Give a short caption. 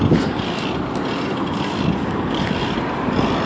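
Steady road and wind noise from a bicycle being ridden on pavement.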